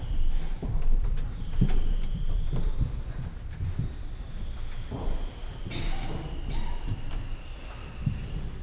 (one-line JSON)
{"title": "Sanok, orthodox church", "description": "the choir singers walking up the wooden stairs to the balkony before the ceremony", "latitude": "49.56", "longitude": "22.21", "altitude": "314", "timezone": "Europe/Berlin"}